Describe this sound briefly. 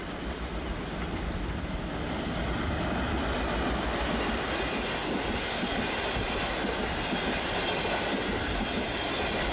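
Diesel-hauled long-distance passenger train running through at speed: the locomotive comes up.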